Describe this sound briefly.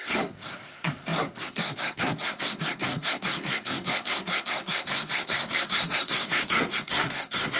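Junior hacksaw cutting through the tip of a clear plastic PET bottle preform. It starts with a few separate strokes.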